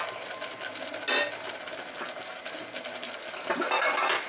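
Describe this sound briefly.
Steel ladle stirring thick urad dal and palm-jaggery porridge in a stainless steel pressure cooker pot, clinking and scraping against the metal.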